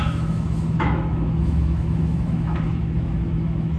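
Steady low background hum with no speech, broken by a short noise right at the start that fades quickly, a softer one about a second in and a faint one near three seconds.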